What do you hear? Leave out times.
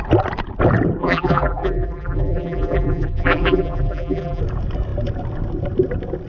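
Underwater sound on a shallow coral reef.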